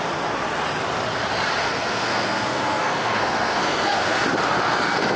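Outdoor rushing noise, a mix of wind on the microphone and distant traffic, slowly growing louder, with faint voices of bystanders near the end.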